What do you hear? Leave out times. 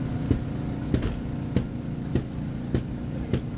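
A vehicle engine running steadily.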